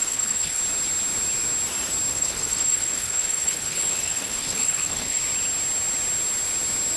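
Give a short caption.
Benchtop PRO CNC router spindle running steadily while engraving acrylic, with one constant high-pitched whine over a steady hiss.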